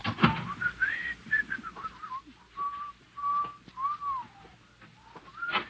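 Someone whistling a tune: single clear held notes joined by slides up and down, over a few scattered light knocks, the loudest about half a second in.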